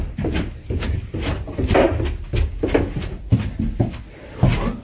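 Footsteps going down a staircase, about two steps a second, with a sharper knock about two seconds in.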